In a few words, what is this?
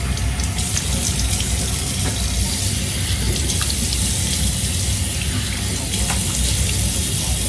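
water tap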